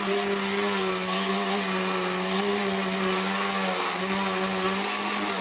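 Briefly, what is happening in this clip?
Handheld electric angle grinder with a sanding disc running continuously as it sands a wooden board.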